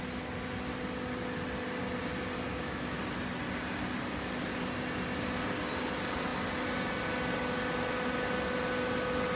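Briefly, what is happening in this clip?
Fully automatic horizontal hydraulic baler running: a steady machine hum with a steady whine from its hydraulic power unit.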